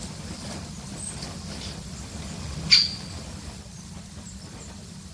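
Wild birds with faint, short, high chirps over a steady low rumble, and one sharp, loud call-like note a little over two and a half seconds in.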